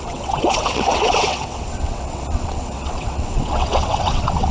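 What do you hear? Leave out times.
Knocks and rattles from a fishing kayak and its gear as the angler moves about and works his rod, in several short bursts over a steady low rumble.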